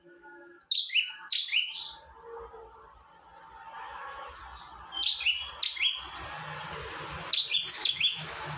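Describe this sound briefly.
Prinia (prenjak) calling actively: quick runs of short, sharp, high chirps over a steady hiss.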